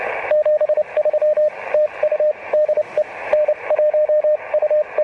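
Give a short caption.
Morse code tones from a Yaesu FT-817 transceiver's speaker over hissing band noise.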